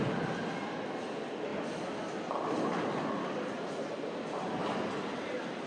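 A bowling ball lands on the lane with a low thud just after the start, then rolls with a steady rumble. Pins clatter a little under two and a half seconds in. All of this is heard amid the continuous din of a busy bowling alley, with balls rolling and pins falling on many lanes and voices around.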